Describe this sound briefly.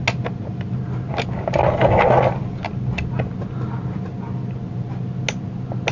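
Plastic case of a cheap universal laptop charger being pried open along its seam: scattered clicks and snaps as its plastic clips give.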